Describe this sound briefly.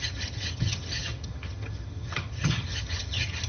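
A wooden rolling pin rolls stuffed paratha dough back and forth on a flour-dusted countertop: repeated soft rubbing with scattered light clicks and taps. A steady low hum sits underneath.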